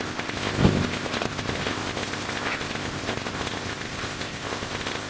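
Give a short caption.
Steady rain falling, an even hiss dotted with many separate drop ticks.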